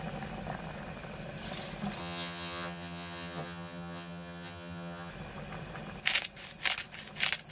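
Water pouring into a pot of sauce-covered vegetables, with chopped cabbage then dropped in on top. From about five and a half seconds in comes a quick, irregular run of sharp clicks as pepper is added over the cabbage.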